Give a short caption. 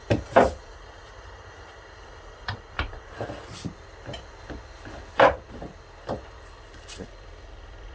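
Handling sounds of millinery work: a felt hat, pins and a wooden hat block being moved on a wooden table, with scattered knocks and clicks.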